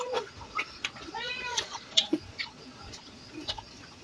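A cat meowing twice, each a short call that rises and falls in pitch, one about a second in and one near the end, over faint clicks of hand-eating at the plates.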